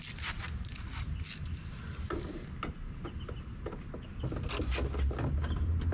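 Irregular light clicks and taps of small metal hand tools on a van's plastic door panel as a Torx screw is picked at and then turned with a small ratchet. A low hum comes in near the end.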